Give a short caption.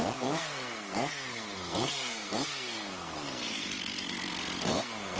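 Stihl 046 two-stroke chainsaw working through small pine stems.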